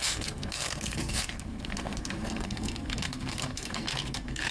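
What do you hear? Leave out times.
Plastic candy bag of chili nut M&M's being opened and handled.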